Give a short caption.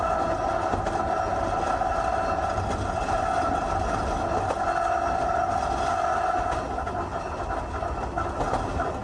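Hankai Tramway Type 351 tram Mo 354 running, its nose-suspended traction motors and gears giving a steady whine.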